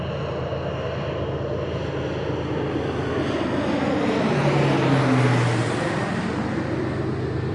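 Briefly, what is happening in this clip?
Crop duster's propeller engine passing close and low. It grows louder.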